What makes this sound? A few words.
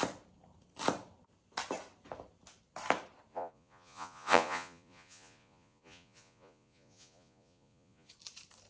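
knife chopping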